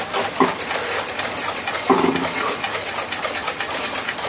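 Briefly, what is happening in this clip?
Western Clock Company pin-lever alarm clock movement from 1906 ticking fast and evenly, with a few louder knocks from the clock being handled.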